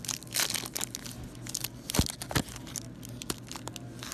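Wrapper of a Nestlé Crunch candy bar crinkling and tearing as it is opened: a run of sharp crackles and rustles, over a steady low hum.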